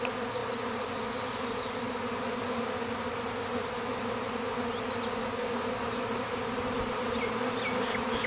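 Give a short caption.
Honey bees buzzing in flight.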